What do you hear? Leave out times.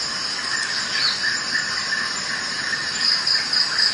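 Insect chirping, cricket-like.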